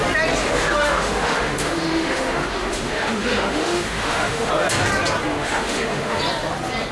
Bratislava, Market at Žilinská street - Market atmosphere XI
recorded with binaural microphones